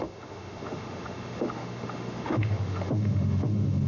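A low, steady droning hum that drops away about a quarter-second in and comes back about two and a half seconds in. About five sharp knocks land at uneven intervals over it.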